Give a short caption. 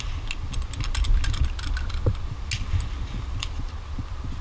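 Metal climbing hardware being handled: carabiners and a rope device clicking and clinking against each other at irregular moments, over a steady low rumble.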